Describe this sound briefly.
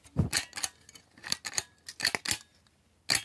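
Iron pieces being moved about: irregular sharp metallic clinks and scrapes.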